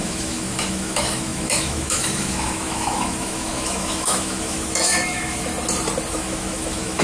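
A spoon clinking and scraping against a plate or bowl during eating: irregular light clicks and knocks, the loudest about four seconds in, over a steady low hum.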